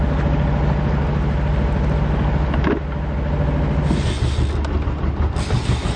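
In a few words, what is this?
boat engine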